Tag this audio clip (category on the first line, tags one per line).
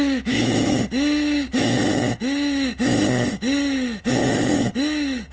Sound effects > Human sounds and actions
Blue-Snowball
breath
gasp